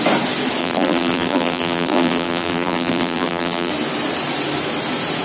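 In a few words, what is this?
spatula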